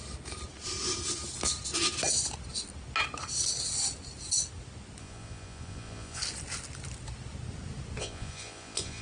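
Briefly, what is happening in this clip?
A plastic cylindrical container handled and turned in the hands.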